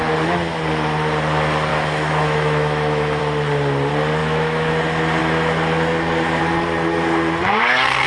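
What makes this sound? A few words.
outboard motor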